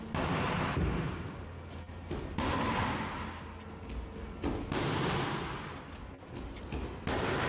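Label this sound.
kick shield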